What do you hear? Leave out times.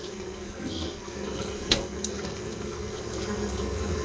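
Steady hum of a large honeybee colony buzzing on its exposed comb.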